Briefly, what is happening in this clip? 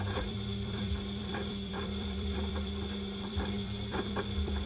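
Bosch front-loading washing machine tumbling a wet load.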